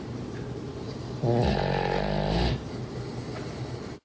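A sleeping Doberman snoring: a single snore about one and a half seconds in, lasting about a second.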